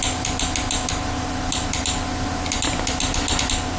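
Light, rapid clicks from a computer's input controls, in quick runs with a short gap in the middle, while a brush stroke is drawn in an image editor.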